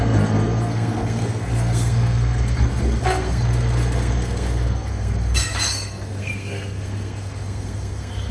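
Rim-straightening machine running with a steady low hum as it turns a bent steel car wheel rim against its roller. A few light metallic clinks are heard, and about five seconds in there is a brief high ring.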